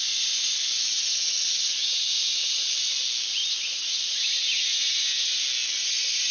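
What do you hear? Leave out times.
Cicadas calling together in a continuous high-pitched, chainsaw-like buzz that swells and eases slightly.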